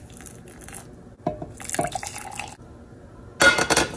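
Hot water poured from a small saucepan into a mug with a tea bag, with the pan and mug clinking twice about one and a half seconds in, and a loud clunk near the end.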